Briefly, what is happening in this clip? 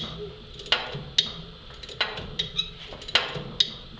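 Hand ratchet clicking in short, irregular runs as it is worked back and forth to turn a tap held in a tap socket, cutting a thread by hand.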